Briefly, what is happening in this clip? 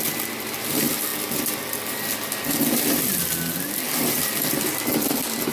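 Vacuum cleaner running over a rug with a steady high motor whine and low hum. The whine dips briefly now and then as it is pushed.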